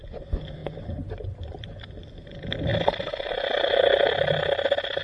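Muffled underwater sound: scattered knocks and low water rumble, then about halfway in a steady mechanical drone comes in and holds, a boat engine heard through the water.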